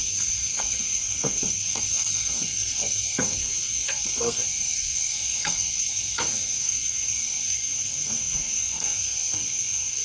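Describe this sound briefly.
Steaks sizzling on a hot barbecue grill grate, with a few sharp clicks from metal tongs as the steaks are lifted off. A steady high insect trill, like crickets, runs underneath.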